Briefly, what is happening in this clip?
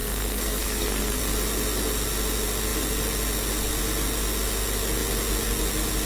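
Steady electrical hum and hiss in a dashcam recording, with a faint vehicle engine drone underneath that slowly rises and falls in pitch.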